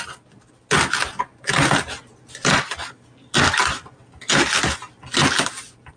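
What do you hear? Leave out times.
Kitchen knife chopping through fresh celery stalks.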